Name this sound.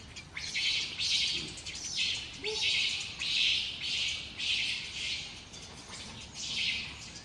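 animal calls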